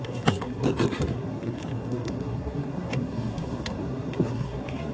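Scattered sharp clicks of camera shutters, several in the first second and a half and a few more later, over a steady hum of room noise.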